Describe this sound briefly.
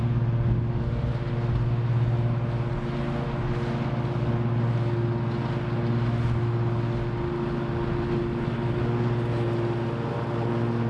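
Toro TimeCutter MyRide zero-turn mower's engine running at full throttle while mowing grass: a steady drone whose pitch wavers slightly a few times.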